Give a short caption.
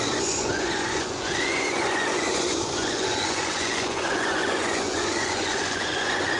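Himoto 1:10 electric RC monster truck's motor and drivetrain whining, the pitch wavering up and down with the throttle, over the hiss of its tyres scrubbing through sand and grit as it spins donuts.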